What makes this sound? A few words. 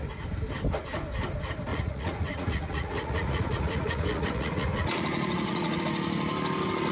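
aerator engine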